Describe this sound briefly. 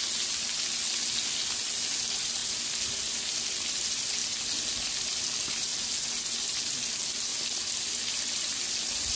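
Flour-dredged sardines frying in shallow hot oil in an aluminium wok.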